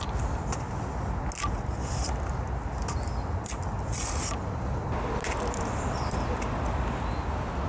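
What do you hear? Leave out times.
Linkcool 42 aluminium camera tripod being unfolded and set up by hand: scattered sharp clicks and light metallic rattles as its legs, leg locks and head are opened. A steady low background noise runs beneath.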